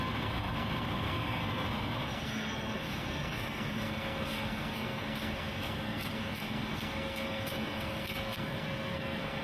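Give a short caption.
Steady hum and rushing noise of a factory hall.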